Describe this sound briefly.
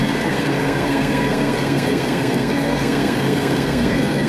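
A long string of empty CSX coal cars rolling steadily past, a continuous rumble of steel wheels on rail with no letting up, mixed with heavy rain falling.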